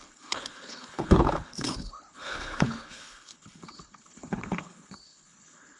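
Irregular knocks, taps and rustling from an angler moving about on a plastic fishing kayak.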